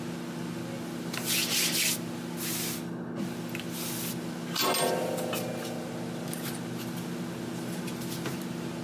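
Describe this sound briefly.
Handling noises on a workbench as small circuit boards are set into alligator-clip helping hands and a soldering iron is picked up. There is brief rustling.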